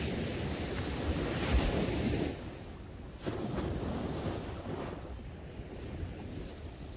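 Small waves breaking and washing up a sandy shore in two surges, with wind rumbling on the microphone and a brief low thump about one and a half seconds in.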